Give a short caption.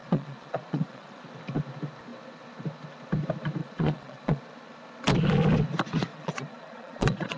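Irregular knocks, taps and rubbing close to the camera microphone.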